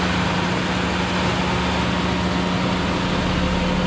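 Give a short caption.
XCMG XF100 truck-mounted road surfacing machine running steadily as it works, a continuous engine and machinery noise with a steady low hum.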